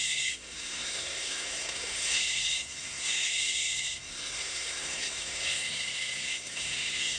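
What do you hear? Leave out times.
Belt grinder grinding a steel karambit blade.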